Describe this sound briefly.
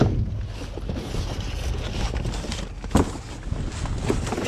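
Rummaging through a dumpster of cardboard boxes and trash: rustling and crunching of cardboard and debris.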